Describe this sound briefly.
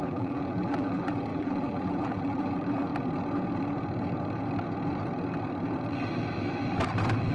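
Continuous road-traffic noise of car engines and tyres, steady and loud, with a few short knocks scattered through.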